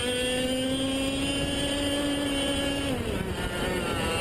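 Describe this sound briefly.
Maxter 100cc two-stroke kart engine on a CRG kart, heard onboard at racing speed: its pitch climbs steadily along the straights and drops sharply several times as the kart slows for corners.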